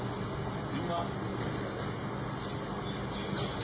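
A steady low mechanical hum, with faint voices of people in the background.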